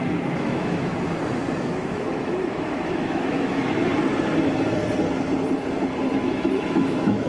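Red DB Regio double-deck passenger coaches rolling past, wheels running on the rails with a steady hum. A few sharp clacks come near the end as the last coach goes by.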